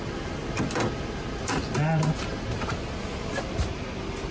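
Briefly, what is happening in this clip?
A few sharp plastic clicks and knocks from the fold-down plastic cover of an RV power converter and breaker panel being handled and shut.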